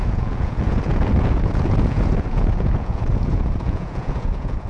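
Wooden roller coaster train running fast over its track, a loud continuous rumble with heavy wind buffeting the microphone.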